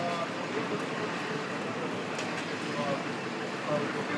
Lexington Ave, New York, NY, USA - A trash can in Lexington Ave
Sound of a wheeled trash can, traffic, sirens, and sidewalk constructions in Lexington Ave, Manhattan.
United States, March 2022